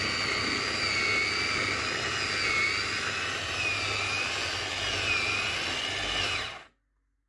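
Electric food processor running, grinding a wet mix of peppers, herbs, garlic and ginger: a loud, steady motor noise with a high whine that wavers slightly in pitch. It cuts off suddenly about six and a half seconds in.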